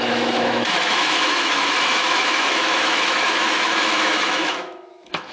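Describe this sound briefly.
A 1-inch twist drill in a drill press cutting through cold-rolled steel bar with a steady grinding cut.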